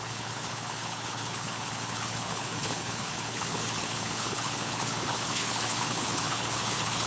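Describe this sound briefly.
Tracked rice combine harvester running steadily while cutting a paddy field, its engine and machinery growing gradually louder as it approaches.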